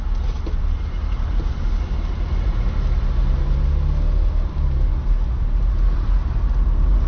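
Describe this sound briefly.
Car driving: a steady low rumble of engine and road noise, the engine note rising a few times as it picks up speed, with scattered light clicks.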